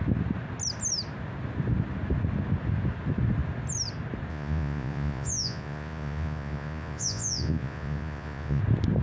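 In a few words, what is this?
white-eye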